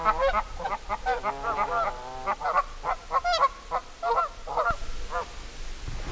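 Canada geese honking, a quick series of calls that stops about five and a half seconds in.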